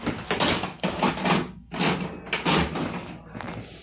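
A VHS cassette going into a VCR and the deck's loading mechanism taking it in: a series of clunks and clicks over the first three seconds, fading near the end as the tape starts playing.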